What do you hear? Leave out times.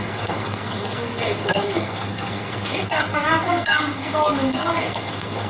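A metal spoon and chopsticks stir noodles in a plastic bowl of soup, with scattered light clinks and taps against the bowl.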